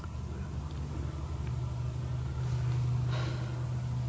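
A steady, high-pitched drone of insects in the field and woods, over a louder low rumble that swells slightly after the first second.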